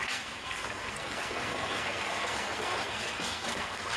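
Steady noise of a wooden canal boat moving along the water, with water washing past the hull. There is a single sharp knock just under half a second in.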